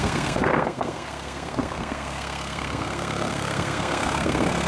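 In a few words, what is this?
airplane engine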